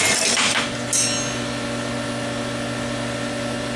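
Metal parts and locking pliers clattering on a steel welding table: about a second of rattling and scraping at the start, then one sharp ringing clink a little later. A steady hum runs underneath.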